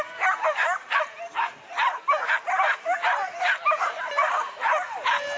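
Several flyball dogs barking and yipping in rapid, overlapping barks, the high-pitched barking of dogs worked up while held at the start line before a race.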